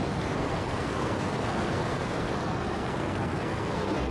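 Loud, steady rush of water pouring out of a lake spillway.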